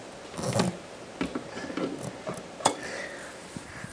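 Static sparks from a charged CRT television snapping to a finger: a few sharp clicks, the sharpest about three seconds in, with a duller thump a little under a second in and faint handling rustle.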